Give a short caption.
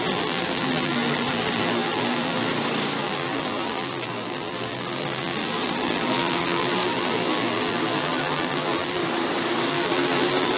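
Quad bike engine running as it drives along, its pitch rising and falling with speed.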